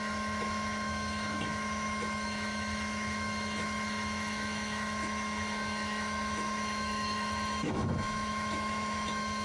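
Small electric motor of an automatic chicken coop door opener running with a steady hum as it slowly winds up the line to raise the door. One brief louder noise comes about seven and a half seconds in.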